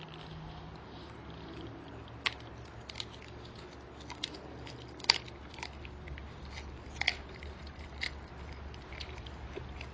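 A corgi chewing a raw lamb tail, his teeth cracking through its bone and gristle in a series of sharp crunches, the loudest about halfway through.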